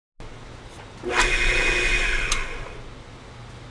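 Drill press spinning a wooden cone while sandpaper backed by flat stock is pressed against it for the final sanding: a loud, steady sanding hiss with a whine starts about a second in and cuts off sharply a second and a half later as the paper is lifted. The drill press motor hum carries on underneath.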